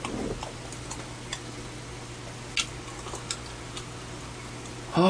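A quiet room with a few faint scattered clicks, then near the end a man's short drawn-out vocal sound that falls slightly in pitch.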